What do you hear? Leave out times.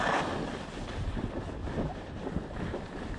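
Skis scraping and hissing over snow through a run of turns.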